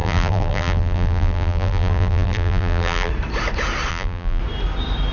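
Keyless chuck of a 21 V cordless drill/driver being tightened onto a flexible shaft extension: repeated mechanical ratchet clicking and rattling, with handling rumble.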